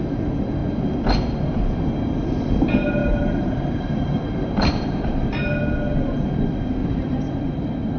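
A low-floor Alstom Citadis tram running slowly past on street rails, with a continuous rumble and a steady high whine. Two sharp clicks sound about 1 and 4.6 seconds in, and two short pitched tones about 2.6 and 5 seconds in.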